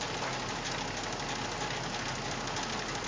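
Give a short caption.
LeBlond 1610 Servo Shift heavy duty engine lathe running under power, its 20 HP motor drive and geared headstock making a loud, steady mechanical noise as the spindle is run through different speeds.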